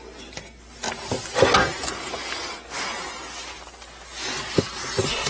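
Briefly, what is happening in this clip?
Irregular clicks, knocks and rustles of hands working a flexible metal drain hose, plastic sheeting and pliers at a blocked kitchen-sink drain.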